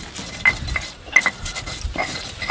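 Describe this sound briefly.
Pestle knocking and grinding chillies in a cobek mortar while making sambal: about a dozen irregular, sharp clinks and knocks with a short ring.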